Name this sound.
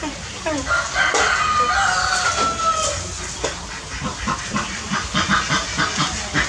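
rooster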